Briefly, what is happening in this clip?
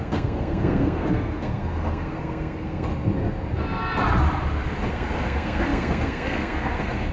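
Keio Line commuter train running, heard from inside the passenger car: a steady rumble of wheels on the rails with occasional knocks.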